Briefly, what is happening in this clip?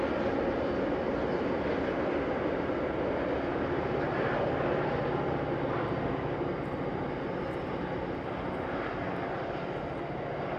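Two diesel-electric freight locomotives, led by 81 class 8150, passing with a train of tank-container wagons. The engines' steady drone fades as they draw away, leaving the wagons rolling by.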